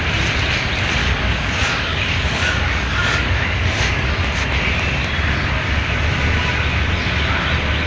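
Outdoor street ambience: a steady low traffic rumble, with birds calling now and then over it.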